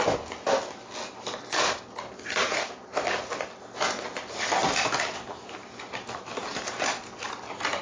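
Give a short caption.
A cardboard product box being opened by hand: tape ripped off, flaps pried open and the paperboard packaging crackling and crumpling, in irregular sharp rips and crackles.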